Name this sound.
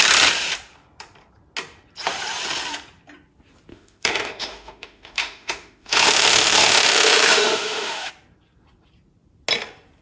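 power drill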